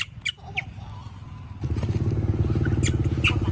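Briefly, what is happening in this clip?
Baby monkey giving rapid, short high-pitched squeaks while being held wet after its bath.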